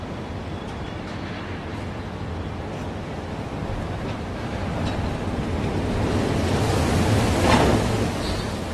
Sound effects > Natural elements and explosions
Storm Amy Gust in Urban Environment
A strong gust from Storm Amy blowing the bins over in the back court. ORTF, Line Audio CM4's.
field-recording, storm, storm-amy, urban, wind